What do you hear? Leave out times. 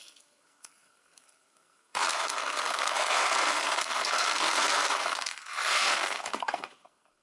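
Handling noises of seed-sowing supplies: scattered short rustles and light taps.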